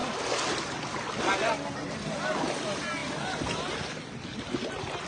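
Shallow lake water sloshing around wading elephants, with wind on the microphone as a steady rushing haze, and a few short bits of talk.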